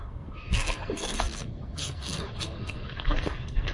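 Water splashing and trickling in a string of short splashes and drips, about seven in the first three seconds, then quieter.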